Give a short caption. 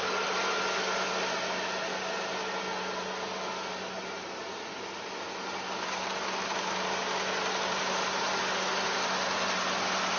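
ANR460 rice combine harvester running under load as it cuts standing rice, a steady engine drone with the clatter of the cutting and threshing works.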